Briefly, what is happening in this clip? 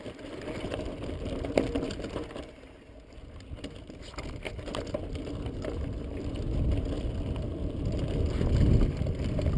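Mountain bike descending a dirt singletrack, heard from a GoPro on the rider: a steady low rumble of tyres and wind with frequent rattles and knocks as the bike runs over the rough trail.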